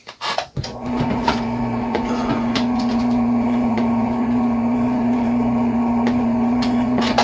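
Benchtop drill press motor switched on about half a second in and running steadily, with an even hum, as it spins a roll-crimp tool to close a hand-loaded shotgun shell. A couple of light handling clicks come before it starts.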